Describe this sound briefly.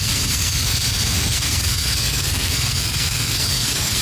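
Outdoor ambience.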